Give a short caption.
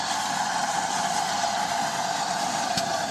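GWR 4300 Mogul steam locomotive on the move with a loud, steady hiss of steam.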